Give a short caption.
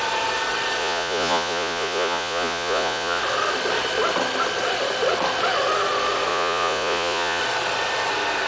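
LL-A320 robot vacuum cleaner running across a tiled floor: a steady motor whine and hiss.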